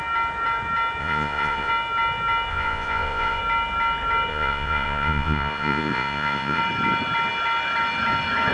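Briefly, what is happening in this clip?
Level crossing warning bells ringing steadily on a regular beat as a Tasrail freight train hauled by TR class diesel locomotives approaches.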